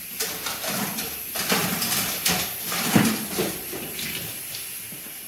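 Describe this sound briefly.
Scattered knocks, clicks and rattles as a wheeled epoxy crack-injection machine on its cart is turned around by hand.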